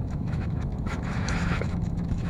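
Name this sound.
footsteps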